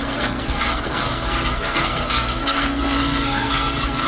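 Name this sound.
whisk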